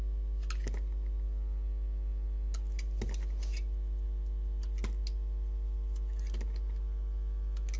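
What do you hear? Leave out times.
Utility knife blade cutting into a bar of soap: irregular crisp clicks and scrapes as pieces come away, over a steady low hum.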